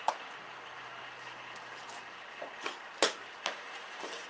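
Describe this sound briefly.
Scattered sharp knocks of softballs being bunted and hit, about six in all.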